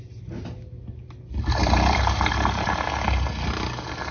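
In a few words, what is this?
milk frother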